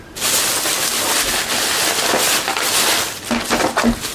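Thin plastic carrier bag rustling and crinkling as a takeout bento box is pulled out of it. The rustling starts suddenly just under half a second in.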